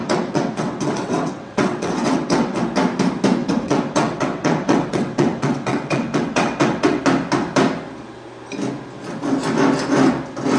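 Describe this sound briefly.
Chipping hammer tapping rapidly and steadily on a flux-core fillet weld in 10-gauge mild steel, knocking the slag coating off the bead.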